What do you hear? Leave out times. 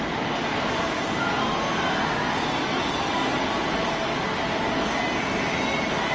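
A steady, even rushing noise with faint voices underneath it.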